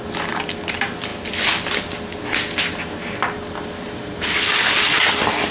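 A Zippo lighter's steel insert and small tools handled and set down on a stone countertop: a string of light metallic clicks and taps. Near the end comes about a second and a half of hiss, closed by one sharp click.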